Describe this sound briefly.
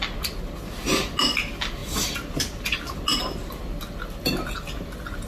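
Metal cutlery clinking against a bowl of meatball soup.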